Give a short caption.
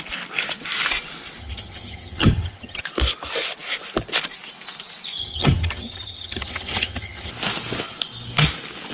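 Axe blows chopping into a felled log.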